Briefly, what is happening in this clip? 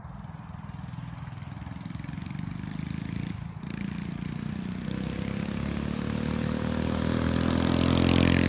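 Built Motovox mini bike's Predator 212 single-cylinder four-stroke engine passing by at speed.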